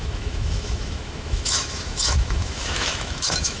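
A hoe blade scraping and pulling loose soil up around the base of a plant, in about four short scrapes from a little before halfway through.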